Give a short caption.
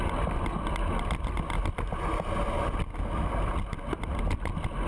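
Steady wind and road rumble from a camera mounted on a moving bicycle in city traffic, with frequent small clicks and knocks as the bike goes over the bumps of the street.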